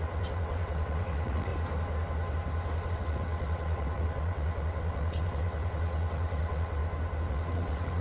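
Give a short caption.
Union Pacific diesel locomotive running close by.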